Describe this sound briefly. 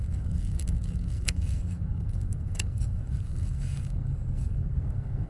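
Scissors snipping through bunches of garlic chive stalks.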